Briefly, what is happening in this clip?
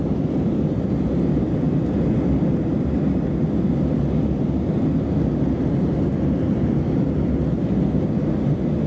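Steady cabin noise of an Airbus A319 in the climb after takeoff: engine and airflow drone heard from a window seat over the wing.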